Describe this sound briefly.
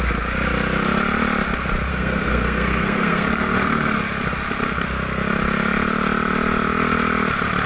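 Yamaha YZ450F single-cylinder four-stroke dirt bike engine running under load, its pitch rising and falling with the throttle.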